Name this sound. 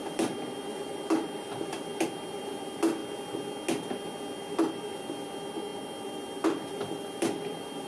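test equipment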